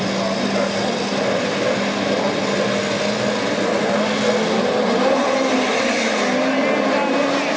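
Engines of several historic racing cars running at low speed, their pitch holding steady and then drifting slowly up and down as the cars roll past together.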